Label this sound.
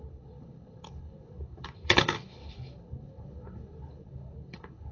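spoon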